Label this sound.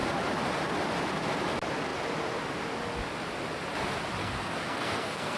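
waterfall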